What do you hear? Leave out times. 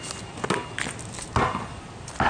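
A basketball being dribbled on a concrete driveway.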